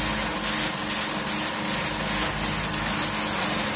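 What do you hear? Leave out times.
Airbrush spraying paint with a steady hiss that stops briefly several times as the trigger is let off, over a steady low hum.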